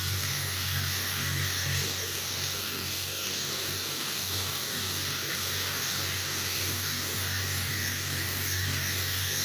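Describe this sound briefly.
Cordless rotary sander-polisher with a round sanding pad running steadily, the pad grinding across a wet countertop as a scratch is sanded out.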